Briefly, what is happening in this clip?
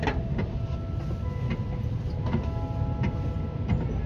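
Seibu 10000 series limited express train running, heard from inside the car: a steady low rumble with scattered clacks and knocks.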